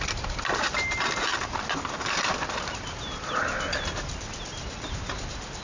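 A mobile phone going off: irregular sharp clicks and ticks, loudest about one and a half and two and a half seconds in, with a brief steady beep about a second in. Faint bird chirps around three and a half seconds in.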